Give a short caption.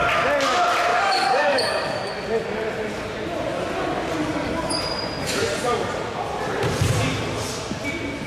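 Many voices chattering in an echoing gymnasium, with a basketball bouncing on the hardwood floor now and then and a few short high squeaks.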